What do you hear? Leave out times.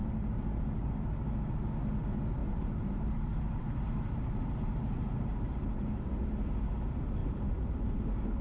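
Car running along a road at a steady pace, with a constant engine hum and tyre and road noise.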